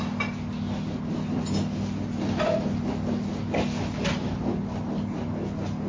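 Hands kneading a bulgur çiğ köfte mixture in a large metal tray: soft rubbing and scraping with several sharp clicks and knocks against the metal, the loudest right at the start. A steady low hum runs underneath.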